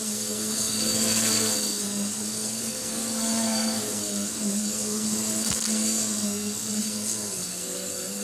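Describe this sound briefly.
Bissell upright vacuum cleaner running steadily over a rug, its motor tone dipping and wavering slightly as it is pushed back and forth.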